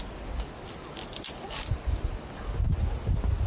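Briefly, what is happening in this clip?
Metal carabiners of via ferrata lanyards clicking and clinking against the steel safety cable as a climber moves along it.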